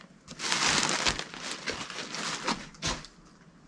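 Plastic zip-top bag crinkling as it is handled, for about two seconds, followed by a soft knock.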